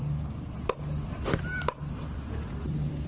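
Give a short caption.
A knife chopping the claws off raw chicken feet on a wooden cutting board: about ten sharp chops at uneven intervals, with faint bird chirps in between.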